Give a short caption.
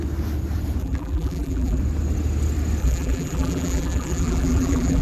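Truck and car engines idling in a stalled traffic jam, a steady low rumble.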